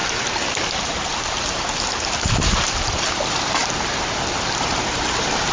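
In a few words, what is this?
stream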